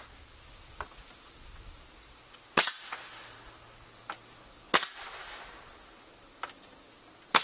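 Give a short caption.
Cordless nail gun firing single nails into window trim.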